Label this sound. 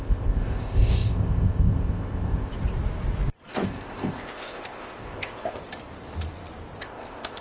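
background rumble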